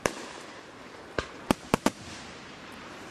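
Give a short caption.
Fireworks show: about a dozen sharp bangs from aerial firework shells in quick, irregular succession, several in close pairs. The uploader takes the shells for 5-inch mortars.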